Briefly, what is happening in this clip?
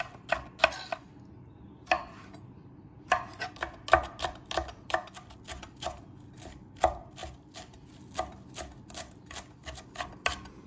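Chef's knife chopping on an end-grain wooden cutting board.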